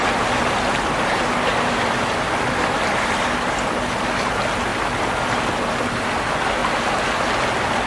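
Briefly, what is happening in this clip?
Harbour water splashing and rushing as a tugboat runs by with its bow wave.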